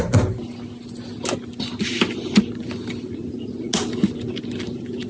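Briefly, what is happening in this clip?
Paper inserts being handled and turned on the metal rings of a leather ring planner.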